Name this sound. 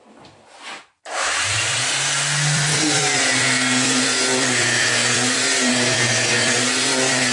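orbital sander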